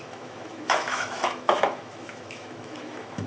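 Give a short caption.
Cardboard ammunition box being opened by hand and its black plastic tray of brass rifle cartridges slid out: scraping and light clattering in two short spells.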